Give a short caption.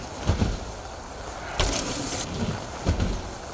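Mountain bike riding over wooden ramps and jumps: a steady rush of tyres rolling and wind.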